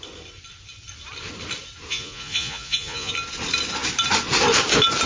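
A search dog running across dry leaf litter, its paws crunching and rustling the leaves, growing louder as it closes in over the last couple of seconds, with light metallic jingling.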